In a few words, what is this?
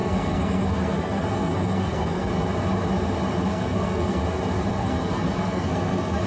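surface grinder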